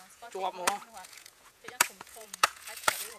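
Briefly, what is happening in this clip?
Cleaver chopping into coconut husk: about five sharp, irregularly spaced strikes.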